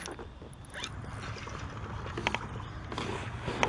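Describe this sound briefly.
Handling noise on a fishing kayak: a series of clicks, knocks and short rattles from rod, reel and landing net against the plastic hull, over a steady low rumble.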